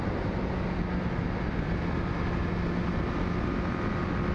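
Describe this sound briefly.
Onboard sound of a 2002 Yamaha FZ1 at riding speed: heavy wind rush over the microphone.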